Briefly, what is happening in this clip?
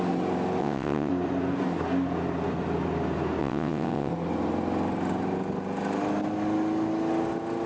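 1955 MG TF1500's four-cylinder engine running under way, its revs climbing in each gear and dropping at each shift, several times over.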